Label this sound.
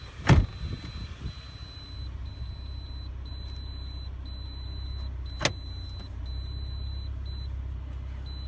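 turbo timer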